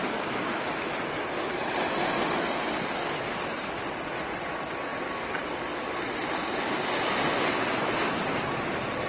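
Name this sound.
wind and waves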